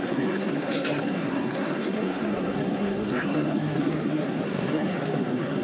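Steady cab noise of a truck at highway speed: engine and tyre drone, with two brief high squeaks about a second and three seconds in.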